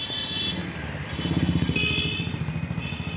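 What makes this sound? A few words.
motorcycle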